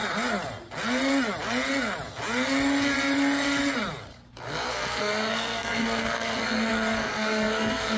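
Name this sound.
blender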